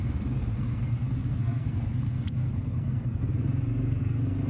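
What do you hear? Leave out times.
ATV engine running at a steady, even pitch, loud and close.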